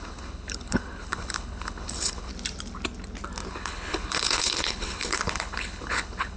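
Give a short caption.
Close-miked eating of spicy marinated raw blue crab (yangnyeom gejang): biting, chewing and crunching, with many scattered small clicks.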